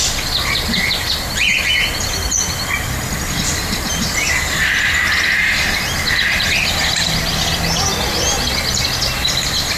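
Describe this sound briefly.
Several birds calling and singing, with short calls and quick trills, over a steady low outdoor background noise.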